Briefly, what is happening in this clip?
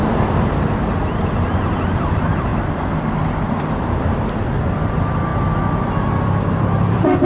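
Heavy trucks and cars driving past with steady engine and road noise.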